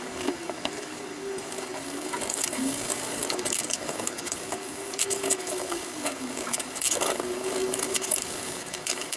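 Sharp little clicks and clinks of small metal parts being handled and wiped with a cloth, scattered irregularly and coming more often in the second half.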